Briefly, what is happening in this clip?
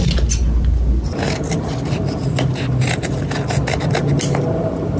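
Scissors cutting through layered quilted cotton fabric, with sharp clicks of the blades at irregular intervals and rustling of the fabric as it is handled.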